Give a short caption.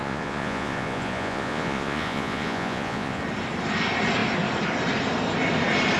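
Airbus A320 jet airliner landing close by.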